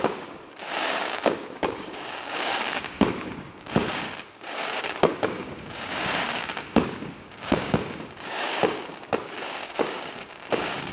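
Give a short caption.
Fireworks display.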